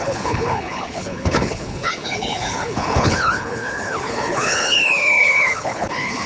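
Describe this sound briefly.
Children's shouts and squeals over the rushing scrape of an inflatable tube sliding down a plastic-matted tubing slope.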